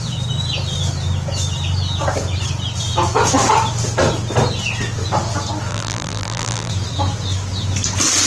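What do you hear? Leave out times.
Chickens clucking repeatedly, many short calls close together, thinning out after a short break.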